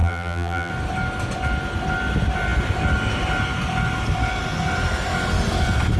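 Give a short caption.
Parked Keikyu electric trains idling: a steady, slightly pulsing electrical whine from their on-board equipment, over a low rumble with a few knocks.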